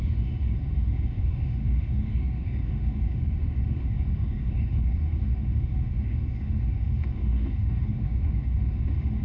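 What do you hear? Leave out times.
Steady low rumble of engine and airflow noise inside the cabin of a Boeing 777-200 on approach to landing, with a few faint steady tones above it.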